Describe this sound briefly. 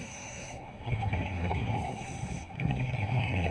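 Scuba diver breathing underwater through a regulator.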